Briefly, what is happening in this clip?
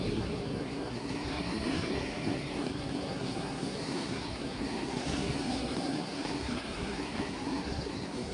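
Rough sea surf breaking and washing over a pebble and rock shore: a steady, fairly loud rushing with a low rumble, with wind on the microphone.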